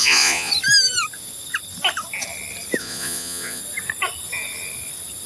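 A brief scuffle as a cat pounces over an otter, followed about half a second in by a quick run of high falling chirps. After that, only faint scattered ticks and short high tones over a quiet background.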